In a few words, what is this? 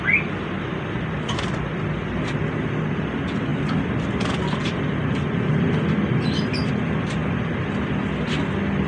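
bird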